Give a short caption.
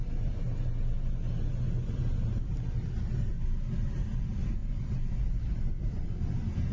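Steady low rumble of a vehicle moving along a road.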